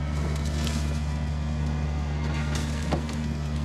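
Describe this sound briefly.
Yanmar compact excavator's diesel engine running steady under work, with scattered brief cracks and crackles of tree-top branches being pushed and stacked.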